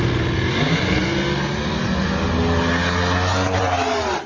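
Drag-racing car engines at full throttle, accelerating hard down the strip, their pitch climbing. The sound stops suddenly near the end.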